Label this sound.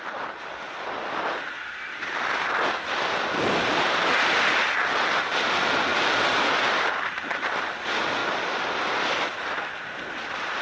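wind noise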